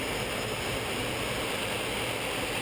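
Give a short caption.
Folland Gnat's Bristol Siddeley Orpheus turbojet running, heard from inside the cockpit together with rushing air: a loud, steady noise through takeoff and climb-out.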